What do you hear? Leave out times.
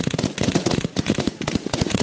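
Sustained automatic fire from a belt-fed machine gun.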